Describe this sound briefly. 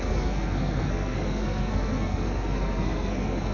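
Nemek 510TS well-drilling rig's diesel engine running steadily with a low hum.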